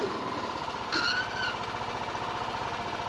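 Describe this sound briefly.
Harbor Freight Predator 420 single-cylinder engine running under load as the golf cart it powers drives by.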